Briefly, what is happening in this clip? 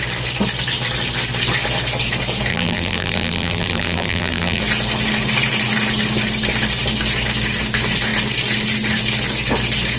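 Mashed-potato patties sizzling and crackling steadily as they fry in oil in a nonstick pan.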